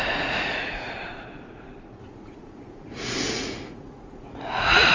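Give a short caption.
A woman breathing hard through a Pilates stretch.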